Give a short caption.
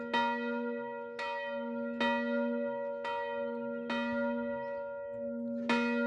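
Large bronze church bell, cast in 1972, swinging and coming to rest.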